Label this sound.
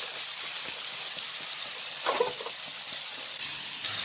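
frying food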